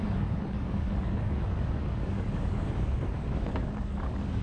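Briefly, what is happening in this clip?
Wind rushing over the microphone of an e-mountain bike riding downhill, with the rolling hum of its knobby tyres on asphalt and passing cars.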